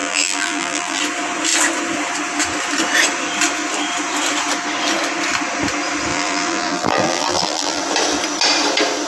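A metal spoon clicking and scraping against a small steel bowl as a steamed egg patty is loosened from it, then a quick cluster of sharp knocks near the end as the bowl is turned over and tapped onto a plate to release the patty.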